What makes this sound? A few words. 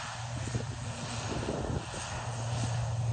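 jet engine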